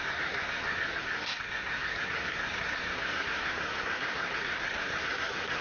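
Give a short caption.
Stationary diesel engine driving a sawmill, running steadily at a constant speed with a fast, even clatter.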